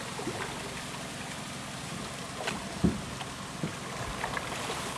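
Hooked coho salmon splashing at the surface as it is netted, a burst of splashes near the end. Under it, the steady wash of moving river water, with a couple of dull knocks in the middle.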